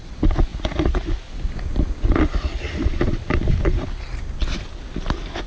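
Footsteps on a dirt and rock trail, an irregular run of crunches and scuffs two or three a second, with clothing and gear rustling against a body-worn GoPro and a steady low rumble on the microphone.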